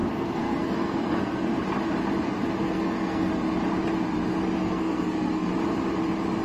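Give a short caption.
JCB 3DX backhoe loader's diesel engine running steadily as the backhoe digs, a constant drone that holds one pitch throughout.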